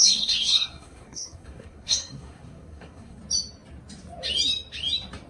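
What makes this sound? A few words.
canary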